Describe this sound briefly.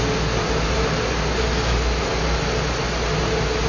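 Glassblowing bench torch running with a steady flame rush, heating borosilicate glass to pop the bowl hole of a pipe.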